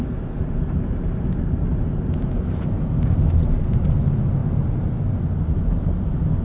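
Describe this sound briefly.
Steady low rumble of a car driving at road speed, heard from inside the cabin: tyre and engine noise on the highway.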